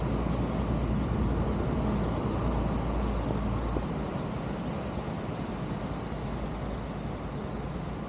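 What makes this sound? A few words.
rain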